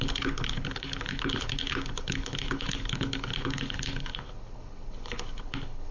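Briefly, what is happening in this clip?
Continuous typing on a Tokyo 60 60% mechanical keyboard fitted with lubed Cherry MX Black linear switches on 63.5 g Sprit springs.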